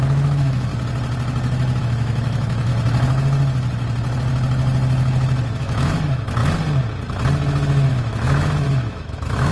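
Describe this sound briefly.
Dynahoe 160 backhoe engine running steadily.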